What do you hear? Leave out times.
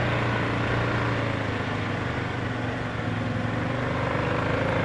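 Small engines running steadily at low speed: the ATV carrying the camera runs close by, and a child's Honda 50 dirt bike, a small single-cylinder four-stroke, runs ahead of it.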